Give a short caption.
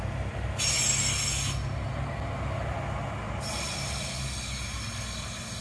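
A two-car Siemens Desiro Classic diesel railcar (DB class 642) pulls out and passes by, with its diesel engines running and its wheels rolling on the rails.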